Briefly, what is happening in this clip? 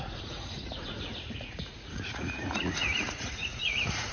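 Scratchy rubbing and handling noise as a metal dog tag is rubbed against cloth trousers.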